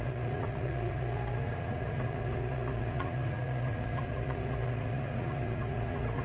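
Steady low hum with a few faint, light clicks as the oxygen analyzer's threaded fuel cell cap is turned counterclockwise by hand.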